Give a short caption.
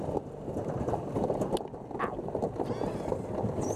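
Toboggan sled running fast down a stainless steel trough track: a dense rattle and rumble of the sled on the steel with many small clicks.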